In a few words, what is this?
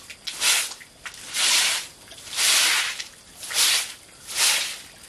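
broom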